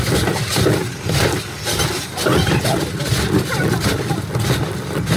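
Bare feet landing over and over on a wet trampoline mat, a short thud and splash about twice a second.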